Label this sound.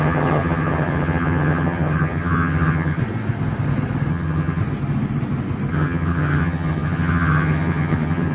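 snowmobile engine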